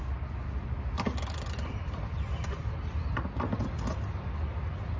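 A few sharp metallic clicks and clinks of a ratchet and 12 mm socket being fitted to and working the transmission mount brace bolts, once about a second in and several between three and four seconds in, over a steady low background rumble.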